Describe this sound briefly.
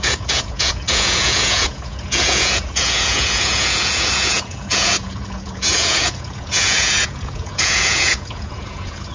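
Aerosol spray cleaner hissing in a series of bursts as a carburetor is cleaned: several quick squirts.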